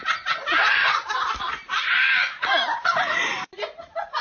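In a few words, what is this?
laughter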